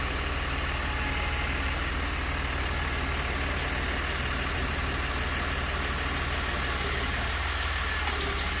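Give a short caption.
Mercedes-Benz MBE900 6.4-litre diesel engine of a Sterling Acterra truck idling steadily while the Pac-Mac grapple loader's hydraulics are worked.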